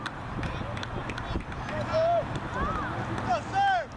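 Several short, high-pitched shouted calls from girls or women on a soccer field, coming in the second half, the last the loudest, over low wind rumble on the microphone.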